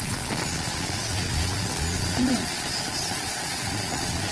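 Steady low rumble with faint, repeating high chirps, and a short hummed "mm" from someone eating about two and a half seconds in.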